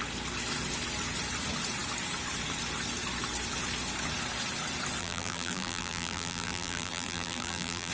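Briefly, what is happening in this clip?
Consul 13 kg Maxi Economia top-load washing machine filling its tub with water over a load of towels.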